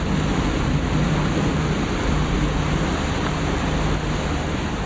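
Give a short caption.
Batobus river shuttle boat under way: its engine runs with a steady low hum beneath a constant rush of water.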